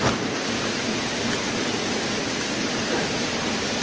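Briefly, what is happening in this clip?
Steady, even outdoor hiss like rushing water or rain in foliage.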